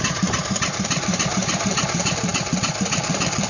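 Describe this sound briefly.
The 16 hp gasoline engine of a 1907 Waterous horse-drawn fire engine runs steadily with an even, rapid beat.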